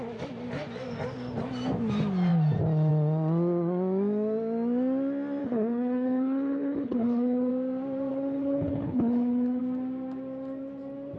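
Peugeot 306 Maxi rally kit car's 2.0-litre XU10J4RS four-cylinder at high revs. The revs fall with a rapid crackling from the exhaust, then rise as the car accelerates, broken by about four brief dips, each with a sharp crack.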